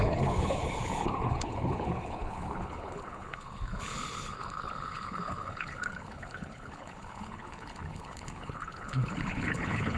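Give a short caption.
Muffled underwater sound through a diving camera's housing.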